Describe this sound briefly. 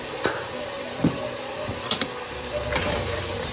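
Kitchen handling noises.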